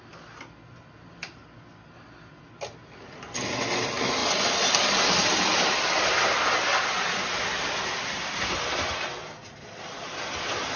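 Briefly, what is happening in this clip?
American Flyer wide gauge electric toy train: a few faint clicks.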